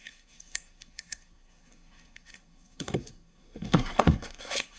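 Hands handling paper and cardboard packaging: faint scattered ticks and rustles, then a cluster of louder clicks and knocks from about three seconds in as the hands reach into the cardboard box.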